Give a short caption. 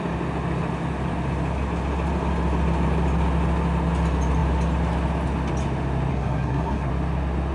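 Tamco All New Pro Z3000 combine harvester working in a rice field: its Isuzu 6BG1 six-cylinder diesel engine runs steadily under load along with the harvesting machinery. The sound grows and fades gently as the machine moves closer and turns away.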